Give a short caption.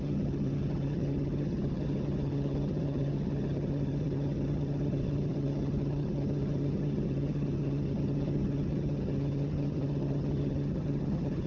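Zlin Z-37A-2's nine-cylinder M-462 RF radial engine and propeller running steadily in flight, heard from inside the cockpit.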